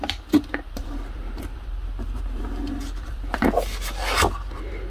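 An acetate sheet and patterned paper being handled and pressed down by hand as the acetate is re-stuck onto double-sided tape. Light scattered clicks and crackles, then sharper clicks and a brief rubbing swish about four seconds in.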